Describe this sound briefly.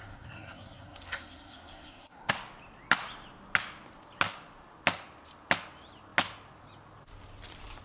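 Camp axe chopping dead wood.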